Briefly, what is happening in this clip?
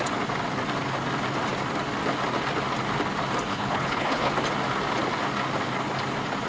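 Heavy rain falling on the roof and body of a small camper van, an even, steady hiss, with a low steady hum beneath it.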